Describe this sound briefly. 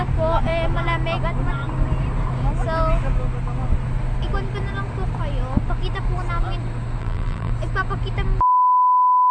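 Voices chattering inside a moving vehicle over the steady low hum of its engine and the road.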